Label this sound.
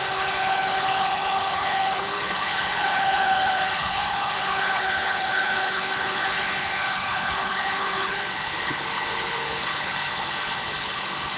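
router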